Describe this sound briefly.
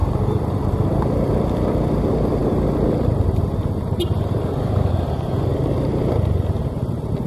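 Small motor scooter engine running steadily at low speed while riding, heard up close, with a few light clicks.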